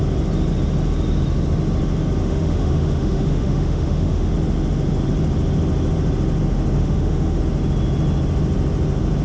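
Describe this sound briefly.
Helicopter in steady flight heard from inside the cabin: a constant, unchanging drone of engine and rotor with several steady tones in it.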